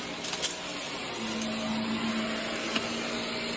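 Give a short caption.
Upright vacuum cleaner running on carpet with a steady hum.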